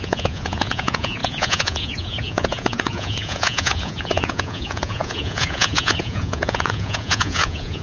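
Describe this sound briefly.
Coconut husk being ripped off by hand: repeated fibrous tearing with many short sharp cracks as the fibres split away from the nut.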